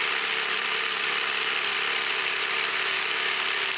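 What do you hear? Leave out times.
DeWalt DCH263B 20 V brushless SDS-plus rotary hammer drilling steadily into concrete in hammer-drill mode, with a 1-inch masonry bit that is larger than the tool's rated capacity, so it works under heavy load.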